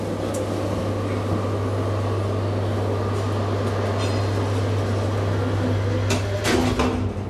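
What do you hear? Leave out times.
Traction elevator setting off.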